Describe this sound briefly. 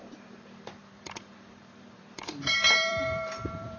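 Tableware clinking during a meal: chopsticks and spoons tap porcelain rice bowls and metal cookware in scattered clicks.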